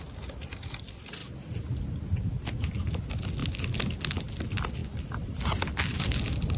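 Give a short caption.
Rustling and crinkling of camping gear being handled.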